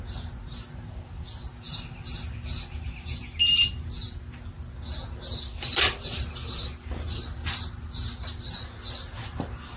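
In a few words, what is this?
bird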